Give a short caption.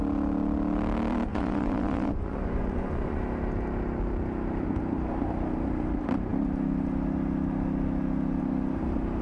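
Yamaha Tenere 700's parallel-twin engine through a Dominator GP1 aftermarket exhaust, heard on board while riding.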